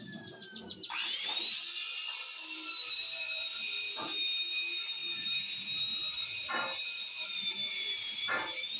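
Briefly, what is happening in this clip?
Angle grinder with a wire wheel brush whining at full speed.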